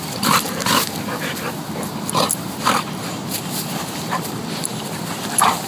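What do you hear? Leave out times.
Two dogs play-wrestling, making short, scattered play noises at irregular intervals.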